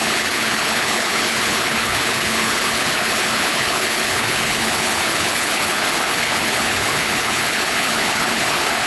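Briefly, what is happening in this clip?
Breakdown band saw and log carriage running, a loud steady whirring machine noise.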